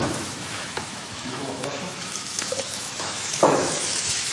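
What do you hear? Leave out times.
Food sizzling in a frying pan, a steady hiss, with a few light knocks of utensils.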